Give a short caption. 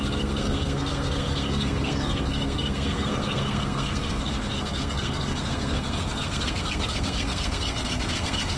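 Outdoor ambience: a steady, fast high-pitched chirring.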